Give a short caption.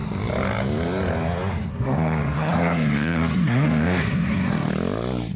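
Dirt bike engine revving.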